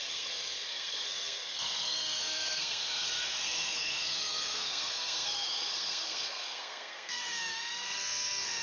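Angle grinder cutting through a section of sheet-steel roof gutter, a loud steady harsh hiss of the disc in the metal. About seven seconds in it eases off the cut and runs with a steady motor whine.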